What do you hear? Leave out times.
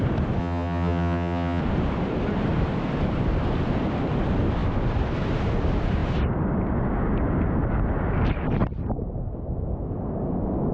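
Class V whitewater rapids rushing and churning around a kayak, heard close up with splashing water and wind buffeting the microphone.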